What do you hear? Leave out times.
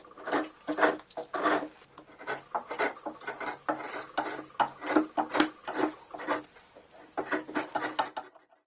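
Drawknife stripping bark off a Bradford pear branch.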